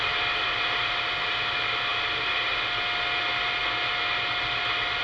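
Radio receiver static between transmissions: a steady hiss with a steady whistling tone over it, the kind a carrier on the channel makes in a single-sideband receiver.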